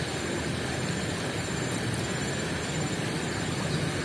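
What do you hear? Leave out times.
Steady rushing of a shallow stream.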